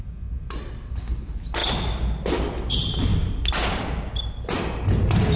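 Badminton doubles rally: racket strings striking the shuttlecock about once a second, with short sneaker squeaks and thuds of players' feet on the wooden court floor.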